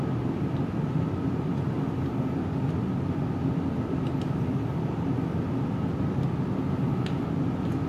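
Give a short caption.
Steady ventilation hum in a small room.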